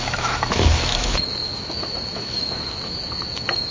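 A cricket trilling steadily on one high note throughout. For about the first second and a half, food sizzles in a pan with a few utensil clicks, then the sizzle cuts off abruptly and only the trill is left.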